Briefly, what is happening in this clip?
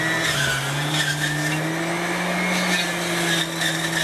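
Electric centrifugal juicer running as watermelon chunks are pressed down its feed chute, its motor hum dipping in pitch and recovering several times.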